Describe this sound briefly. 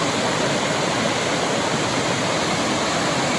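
Waterfall.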